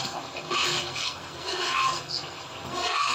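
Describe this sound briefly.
Utensils stirring and scraping food in an open pressure cooker and a frying pan.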